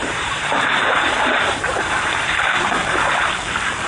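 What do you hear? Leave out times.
Irregular sloshing and splashing of water and mud as an elephant herd drinks and moves at a waterhole, over a steady hiss.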